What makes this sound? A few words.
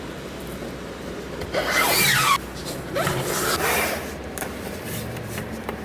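magnetic balls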